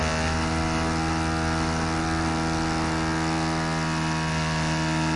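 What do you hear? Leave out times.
Great Planes Slow Poke RC model airplane's engine and propeller, heard from a camera on board the plane.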